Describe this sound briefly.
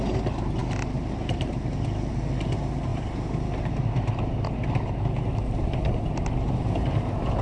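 Ride-on miniature railway train running along its track, heard from the carriages: a steady engine hum mixed with running noise.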